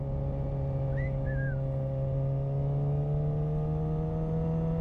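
Suzuki GSX-R sportbike engine running at a steady cruise, heard from the rider's position over a low rumble of wind noise on the microphone. Its pitch rises gently from about three seconds in as the bike picks up speed. Two short high chirps sound about a second in.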